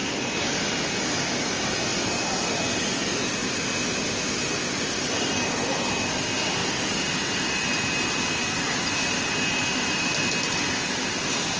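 Bottle-filling line machinery and conveyor running: steady mechanical noise with a thin, steady high whine, and a few faint ticks about ten seconds in.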